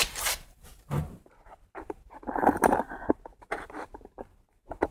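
A series of sharp clicks and scrapes close to the microphone, with a longer rustling burst about two and a half seconds in and two more clicks near the end.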